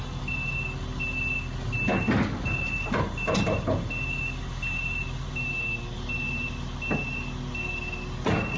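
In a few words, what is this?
crawler crane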